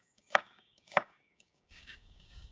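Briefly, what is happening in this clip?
Kitchen knife cutting an onion on a wooden cutting board.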